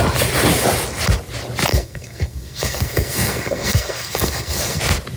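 Foam squishy toy being squeezed and kneaded by fingers: soft rubbing and crinkling of the foam with a handful of sharp clicks and crackles scattered through.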